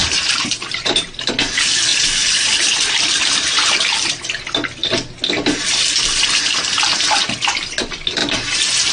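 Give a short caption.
Bathroom sink faucet running, water splashing steadily into the basin, with a few brief dips in the flow noise.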